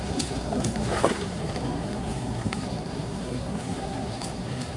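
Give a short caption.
Wind rumbling on the microphone outdoors, with scattered snaps and rustles as leafy bush branches are pulled and broken by hand.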